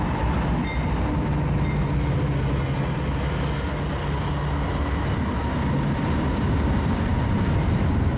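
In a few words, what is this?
freight train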